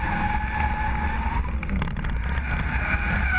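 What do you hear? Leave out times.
BMW drift car's engine revving up and down while its rear tyres squeal through long, wavering slides, heard from a camera mounted on the outside of the car over a heavy low rumble.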